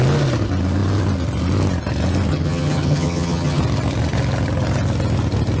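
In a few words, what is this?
engine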